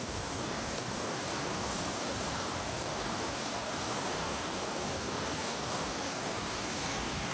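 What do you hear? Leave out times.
Rushing water of rapids and a waterfall, a loud, steady roar.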